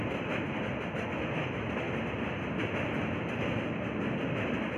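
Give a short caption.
Passenger train running at speed over a steel truss bridge: a loud, steady rumble and clatter of the coach's wheels on the rails, heard from the open doorway.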